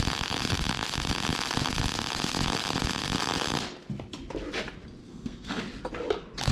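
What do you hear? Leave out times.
MIG welder arc crackling steadily as beads are laid on a steel axle housing, stopping and restarting.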